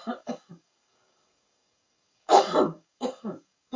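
A person coughing: a quick run of three or four coughs at the start, then a louder run of coughs about two and a half seconds in, and one more at the very end.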